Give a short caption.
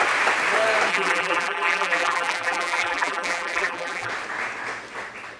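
Audience applauding steadily.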